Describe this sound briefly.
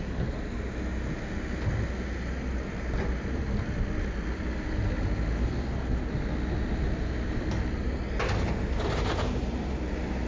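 Heavy diesel engines of mobile cranes running steadily under load while lifting an overturned truck.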